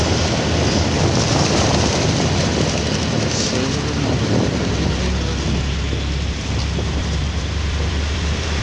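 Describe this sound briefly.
Steady rushing wind noise on the microphone, with road and engine noise from a moving motorcycle riding in traffic.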